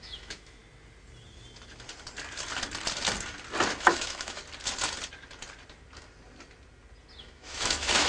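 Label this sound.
plastic bag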